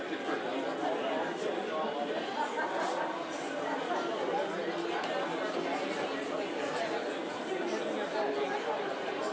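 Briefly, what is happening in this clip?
Indistinct chatter of many voices in a large indoor ice rink hall, a steady babble with no single clear speaker.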